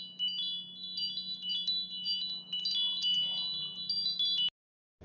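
Chimes tinkling, with many small bell-like tones struck in quick, irregular succession and ringing over one another above a faint low hum. They cut off suddenly about four and a half seconds in.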